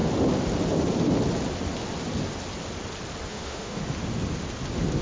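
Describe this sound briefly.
Thunder rolling over steady rain.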